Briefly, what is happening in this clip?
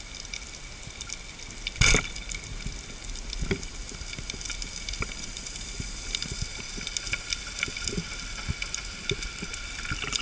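Underwater sound of a rubber-band speargun firing.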